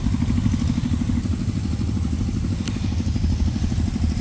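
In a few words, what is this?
wind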